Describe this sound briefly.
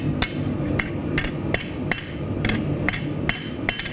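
Hand hammer striking a red-hot steel knife blade on an anvil to forge its bevel.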